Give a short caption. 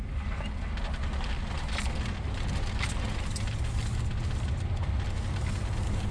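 GM three-quarter-ton pickup driving in four-wheel drive, heard from inside the cab: a steady engine and drivetrain drone over tyre and road noise. The drone's pitch shifts up and down a few times as the speed changes.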